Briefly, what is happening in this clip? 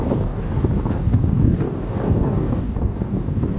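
Vehicle driving along an unpaved dirt road, heard from inside the cab: a steady low rumble of engine and tyres on the rough surface, with occasional knocks and rattles over bumps.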